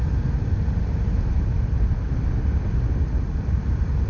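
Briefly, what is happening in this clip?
Ultralight trike's 40-horsepower Japanese engine throttled back for the landing approach, running low under a steady rush of wind.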